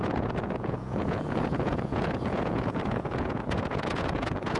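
Wind buffeting the microphone of a REWACO RF-1 LT turbo trike on the move, gusty and uneven, over a low steady engine drone while cruising.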